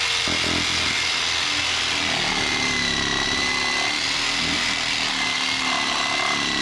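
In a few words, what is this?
jigsaw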